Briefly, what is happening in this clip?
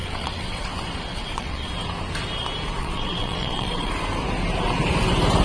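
Busy street traffic: motor vehicle engines running steadily.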